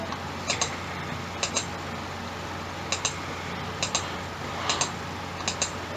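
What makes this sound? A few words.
computer mouse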